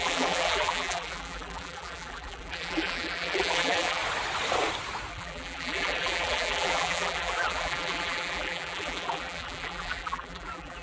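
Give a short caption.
Ocean surf.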